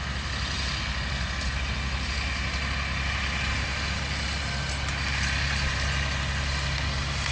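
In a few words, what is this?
tractor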